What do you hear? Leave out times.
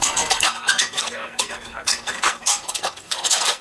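Scissors snipping through a thin aluminium drink can while the can is turned, heard as a rapid, irregular run of sharp clicks and crinkles.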